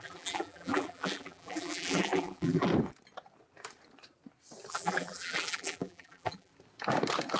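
Clicks, clinks and rustles of gear being handled, in quick irregular bursts. There is a brief high hiss about four seconds in, and the clicking and rustling starts again near the end.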